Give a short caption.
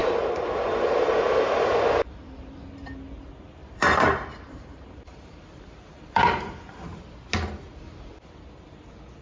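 Induction cooktop running under a saucepan of milk.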